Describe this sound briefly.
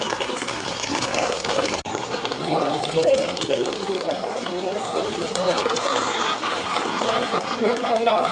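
Indistinct voices talking in the background of an outdoor cooking scene, with occasional clinks of a metal spoon against a steel pot.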